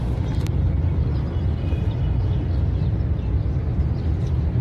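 Outdoor background noise: a steady low rumble, with a few faint bird chirps.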